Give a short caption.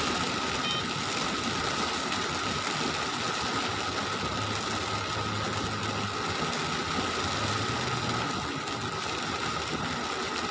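Heavy rain hitting a car's roof and windshield, heard from inside the moving car as a steady hiss, with the engine humming and tyres running through water on the flooded road.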